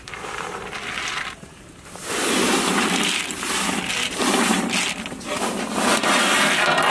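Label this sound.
peanuts pouring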